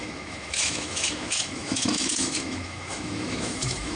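A few brief, crisp clicks and rustles as fresh cucumber halves are handled and laid into an enamel bowl of brine, bunched in the first half and quieter after.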